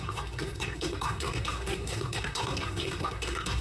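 Metal spoon stirring milk in a glass bowl, with light, quick scrapes and clinks against the glass as the sugar dissolves.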